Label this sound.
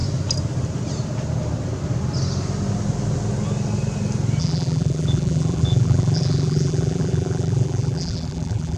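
vehicle engine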